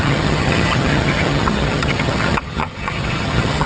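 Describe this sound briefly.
Steady wind noise on the microphone, with a few clicks and knocks from gloved hands handling a small chainsaw.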